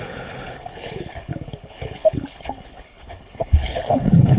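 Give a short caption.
Diver's exhaled breath bubbling out of a regulator underwater.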